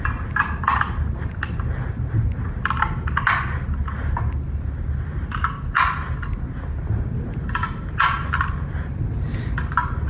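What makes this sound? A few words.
magazine loading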